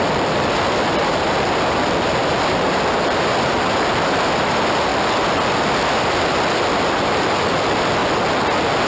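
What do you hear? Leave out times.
Steady rushing wind and road noise on an action camera mounted outside a vehicle travelling at highway speed on a wet road.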